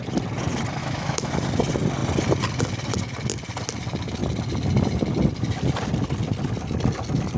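Small motorcycle engine running under way over a bumpy dirt and grass trail, with scattered knocks and rattles from the ride.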